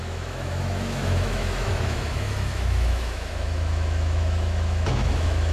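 Audi TT 1.8T's turbocharged four-cylinder engine running as the car pulls in and settles to an idle, a steady deep exhaust drone. A brief sharp burst of sound comes about five seconds in.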